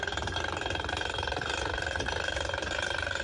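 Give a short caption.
Gear train of a large homemade flywheel toy car whirring and rattling as the car is pushed along carpet to spin up its flywheel. It comes in three long bouts with short breaks, the last the loudest. The builder puts the rattling down to probably not the best gear choice or gears not depthed in properly.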